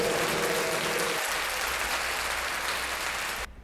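Crowd applause, slowly fading and then cutting off abruptly shortly before the end.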